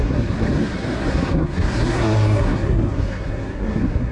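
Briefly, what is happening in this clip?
Wind rushing over an action camera's microphone on a bicycle ride at speed, mixed with the sound of passing highway traffic.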